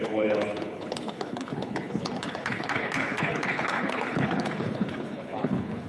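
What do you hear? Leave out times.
Audience clapping.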